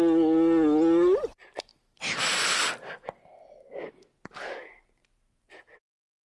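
An animal's drawn-out pitched call lasting about a second and a half, wavering slightly and rising at the end, then stopping abruptly. It is followed by several short, breathy snorts or hisses with gaps between them, the first the loudest.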